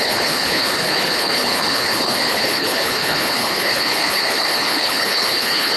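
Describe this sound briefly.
Night chorus of crickets and other insects.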